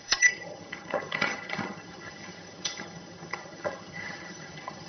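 Two sharp clicks in quick succession about half a second in, then faint scattered taps and rustling over a low steady hum.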